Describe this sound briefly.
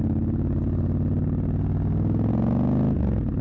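Triumph Scrambler 1200 XC's 1200 cc parallel-twin engine and exhaust under way.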